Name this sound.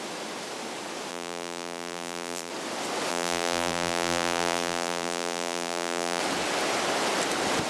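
wind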